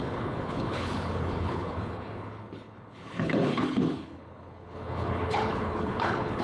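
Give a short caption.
Fresh watermelon being handled and eaten.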